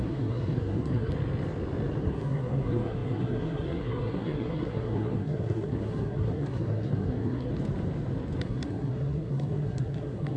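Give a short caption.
Steady engine and tyre noise of a vehicle driving along a road.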